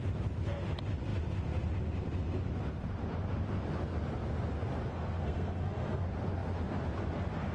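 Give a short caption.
Freight train of covered hopper cars rolling past: a steady rumble with the clatter of the wheels on the rails.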